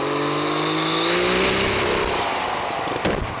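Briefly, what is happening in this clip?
Compound-turbo Cummins diesel pickup under full load on a chassis dyno, with a turbo whistle over the engine note.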